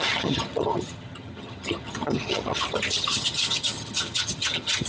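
Brush scrubbing the mud- and salt-crusted water jackets of an aluminium outboard cylinder head soaked in Salt Away solution. The strokes are sparse at first, then quick and steady from about halfway through.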